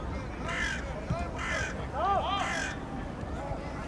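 A crow cawing three times, about a second apart, harsh and rasping, with men's voices shouting in the background.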